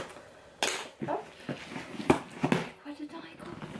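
Scissors snipping through packing tape on a cardboard box, a few sharp clicks and cardboard rustles as the box is cut open.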